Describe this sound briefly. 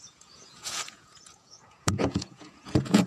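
Several loud knocks and clatters of things being handled.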